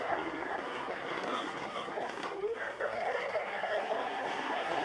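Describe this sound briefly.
Electric motors and gearboxes of 1/10-scale RC crawler trucks whining, the pitch rising and falling with the throttle, with a couple of abrupt changes.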